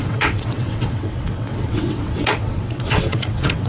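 Plastic snap clips of an HP Pavilion 15-n touchscreen digitizer frame clicking loose as the seam is pried open, about five sharp, irregularly spaced snaps.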